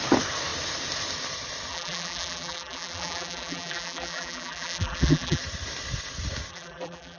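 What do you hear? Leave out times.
Hookah charcoal heating on a wire-mesh screen: a steady hiss with a few sharp crackles as the coal catches and glows.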